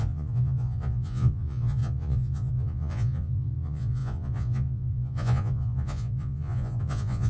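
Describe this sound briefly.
Continuous fast typing on a Samsung Chromebook 3's low-travel laptop keyboard: a quick, uneven run of key clicks, over a steady low hum.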